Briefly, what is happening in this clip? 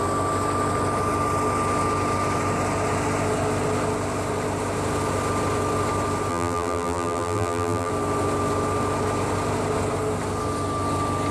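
Tractor-driven wheat thresher running steadily: the tractor engine and the threshing machine together make a loud continuous drone with a steady higher whine that wavers slightly in pitch.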